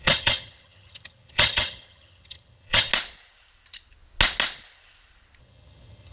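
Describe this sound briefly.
A shot timer's short start beep.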